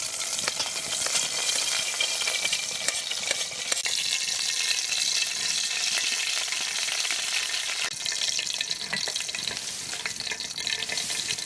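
Hot cooking oil sizzling and crackling steadily in an aluminium pot over a wood fire.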